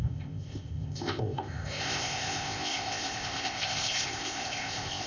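Cold water tap turned on about one and a half seconds in, running steadily into a sink, with a steady low hum underneath.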